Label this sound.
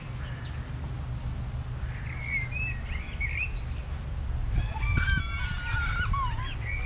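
birds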